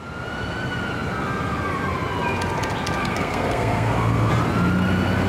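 A slow siren-like wail that falls and then rises once, over a steady rushing noise that fades in from silence. A low hum joins it about two thirds of the way through.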